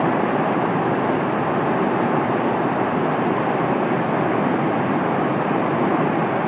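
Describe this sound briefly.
Creek water rushing over rapids: a steady, even rush.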